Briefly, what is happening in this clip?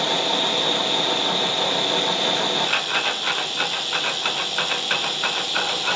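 Slitting saw on a milling machine cutting a slot into a metal block under a hissing coolant mist spray. The cut has a fast rattling chatter in stretches, and the sound changes abruptly several times.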